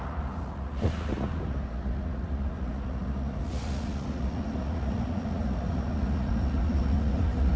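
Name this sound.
diesel locomotive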